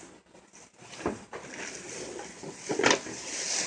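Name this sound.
paper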